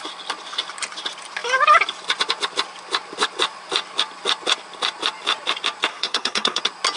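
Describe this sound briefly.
Chef's knife slicing cabbage finely on a plastic cutting board.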